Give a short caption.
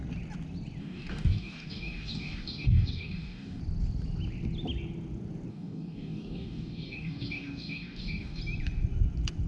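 A bass hitting the fibreglass deck of a bass boat as it is swung aboard: a heavy thump.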